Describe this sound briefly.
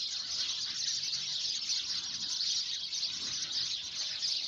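Flock of sparrows chirping in a dense, unbroken chorus while they settle into a tree to roost at dusk.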